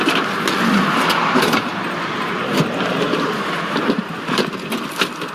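Sharp metallic clicks and rattles from a padlocked latch on a metal roll-up storage door being worked by hand, over a steady background noise.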